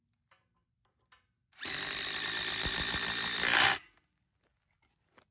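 Power drill driving a screw through a sawmill leveling foot's steel plate into a timber bunk: a run of about two seconds, briefly louder just before it stops as the screw seats.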